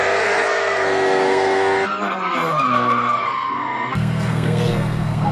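A sharp knock, then car sounds: a held squealing tone of spinning tyres for about two seconds, then engine pitch falling and rising, then a loud steady low engine drone from about two-thirds of the way in.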